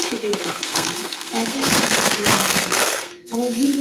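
Paper crinkling and rustling for about a second, starting about two seconds in, as the paper collage sheet is handled, over a voice talking in the background.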